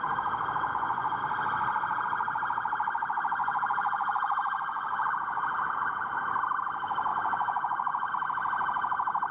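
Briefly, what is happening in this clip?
Police car siren sounding loudly.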